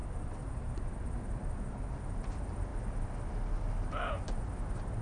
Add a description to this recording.
two, maybe three male deer barking and grunting on a grassland behind apartment building on a summer night. likely a territorial call since deer start to look for mating partners around that time of year and a new buck showed up in the area earlier that day (roland r-07)